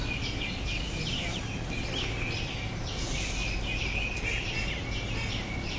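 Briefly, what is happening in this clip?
A group of ducklings peeping without a break, many short high peeps overlapping.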